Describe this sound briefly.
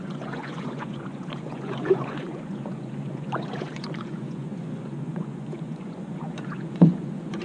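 Kayak paddle strokes on calm lake water: the blade dipping, splashing and dripping in an uneven rhythm.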